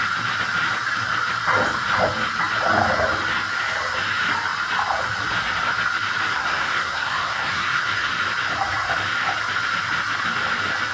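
Bath tap running into a filling bathtub, a steady rush of water, with some sloshing and splashing about one and a half to two and a half seconds in as a person in the tub shifts their legs.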